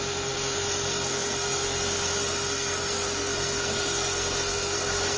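Half-horsepower CNC mini lathe running steadily through a fine final boring cut in 6061 aluminium at 0.05 mm per revolution: an even hum with a constant whine.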